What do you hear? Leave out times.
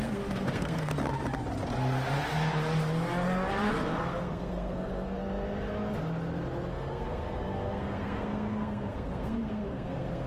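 Skoda Fabia Rally2 Evo's turbocharged four-cylinder engine heard from inside the cabin, its pitch climbing and dropping in steps as it works through the gears.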